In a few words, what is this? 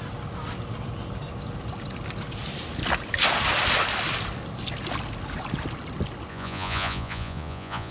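cast net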